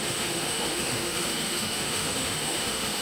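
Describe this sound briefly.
Glass grinding and polishing machine running steadily: a constant loud machine whir with a high steady whine running through it.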